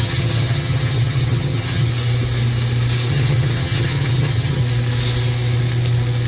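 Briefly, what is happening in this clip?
Diced onions sizzling in the stainless inner pot of an Instant Pot on its sauté setting, stirred and scraped with a silicone spatula, with scattered light taps; the onions are at the stage of turning translucent. A steady low hum sits under it all.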